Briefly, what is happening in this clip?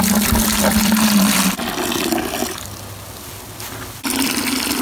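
White vinegar poured from a plastic gallon jug into a plastic bucket, splashing into the liquid already in it.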